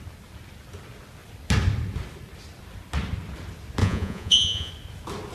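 A basketball bouncing three times on a hardwood gym floor, each hit ringing in the hall. A sneaker squeaks once on the floor about halfway through.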